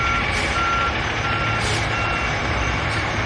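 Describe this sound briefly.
Roll-off truck reversing slowly with its diesel engine running, the engine hum swelling and easing.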